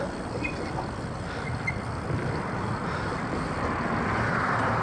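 Outdoor road and traffic noise with a louder whoosh of a vehicle going past, swelling about four seconds in and peaking near the end.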